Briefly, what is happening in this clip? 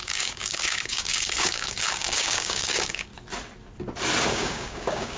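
Two light knocks.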